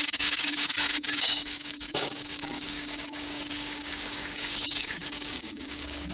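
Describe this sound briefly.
Dosa batter sizzling on a hot iron griddle.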